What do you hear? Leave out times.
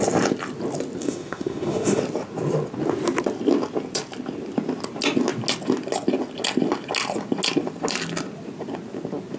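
Close-miked chewing and biting of fried chicken lollipop: repeated crisp crunches and wet mouth clicks with short pauses between them.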